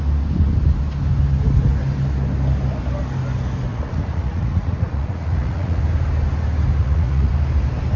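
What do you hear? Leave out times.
Steady low rumble of street traffic passing by, mixed with wind buffeting the microphone.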